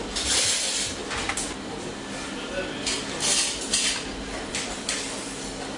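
Dishes and utensils clattering and clinking in a busy professional kitchen, in short bursts over a steady low hum.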